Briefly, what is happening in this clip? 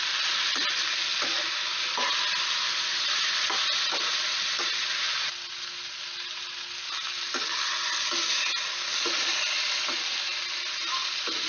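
Strips of potato, carrot and bell pepper sizzling in a metal wok while a metal spoon stirs them, clicking and scraping against the pan.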